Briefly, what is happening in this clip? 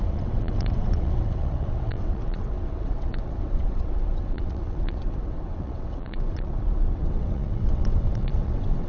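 Car engine hum and tyre road noise heard from inside the moving car. The low engine note steps up and down in pitch a few times with changes of speed, and faint scattered ticks sound over it.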